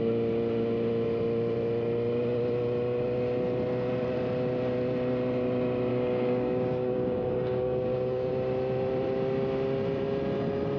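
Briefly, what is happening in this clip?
Vehicle engine running at a steady cruise, its pitch drifting gently up and down with the road, over a steady rushing noise.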